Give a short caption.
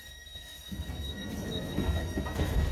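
Train's door-closing sequence.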